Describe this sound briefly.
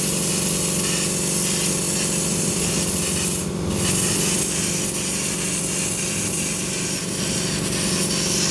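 Hopper spray gun blasting sand-texture paint with a continuous hiss of compressed air, over the steady hum of the air compressor running.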